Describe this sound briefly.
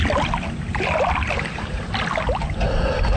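Legs wading through knee-deep tidal water.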